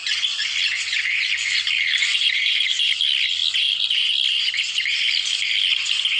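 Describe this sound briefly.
Swiftlet calls: a dense, unbroken twittering chatter, the lure call (suara pikat) used to draw swiftlets to a nesting house.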